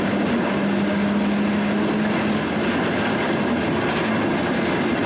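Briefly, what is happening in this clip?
An engineering train's loaded ballast wagons and flat wagons rolling through an Underground station, their wheels running steadily and loudly on the track.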